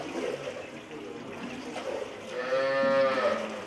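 A cow giving one long moo, starting about two and a half seconds in and lasting just over a second, over the splashing of liquid being stirred in a concrete tank with a pole.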